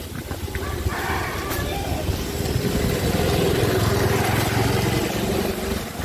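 Motor scooter riding past close by, its engine growing louder to a peak about three and a half seconds in, then fading as it moves off.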